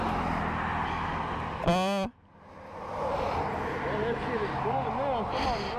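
Highway traffic passing close by: a steady rush of tyre and engine noise that swells, breaks off suddenly about two seconds in, then builds again. A short voice sound comes just before the break.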